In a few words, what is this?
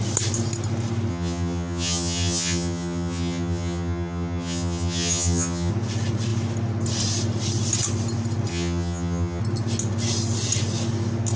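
bangles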